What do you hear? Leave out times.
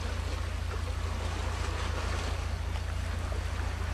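Steady wind rumble on the microphone over a soft hiss of waves on the water, with no distinct event.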